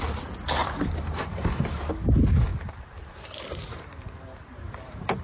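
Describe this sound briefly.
Footsteps crunching on gravel with phone handling noise as someone walks around the vehicle.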